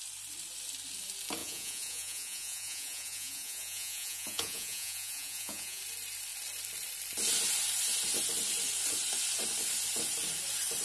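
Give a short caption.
Hot oil tempering of cumin and dried red chilli poured from an iron kadai into dal.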